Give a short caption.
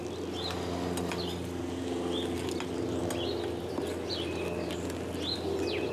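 Steady low hum of the air blower feeding the charcoal kiln.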